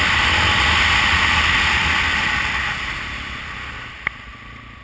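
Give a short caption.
KTM 690 Enduro's single-cylinder engine running under way, mixed with heavy wind rush over the camera microphone, rising and falling with speed.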